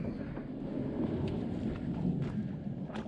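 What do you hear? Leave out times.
Small metal boat's hull being dragged over a gravel shore by its bow rope.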